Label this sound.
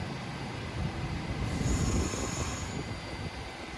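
subway train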